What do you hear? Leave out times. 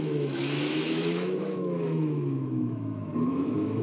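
Simulated tank engine sound from a Henglong 1/8 all-metal Tiger 1 RC tank's sound unit, its pitch rising and falling with the throttle as the tank drives.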